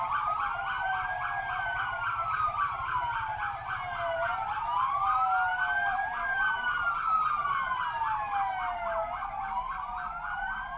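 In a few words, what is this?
siren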